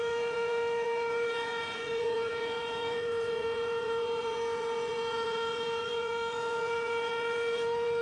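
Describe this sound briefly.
Table-mounted router running at full speed, a loud steady high whine, as its bit shapes the edges of a thick wooden toy-car body fed along it.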